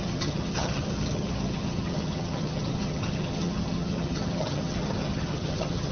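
Steady hum of commercial kitchen ventilation with a constant low drone, and a few faint light ticks as kosher salt and black pepper are sprinkled onto raw pork shoulder in a stainless steel pan.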